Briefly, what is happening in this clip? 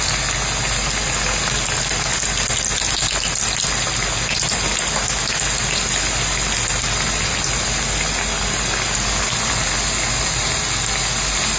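Hot oil sizzling and crackling around beef pastels (dough turnovers) frying in a pan.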